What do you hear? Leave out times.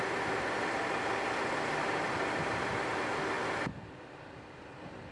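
Aizu Railway diesel railcar standing at idle close by: a loud, steady engine and machinery hum with fixed tones.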